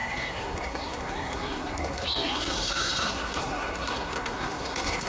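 Birds chirping in the background over a steady low outdoor hum, with a short warbling run of chirps about two and a half seconds in, and a few faint small ticks.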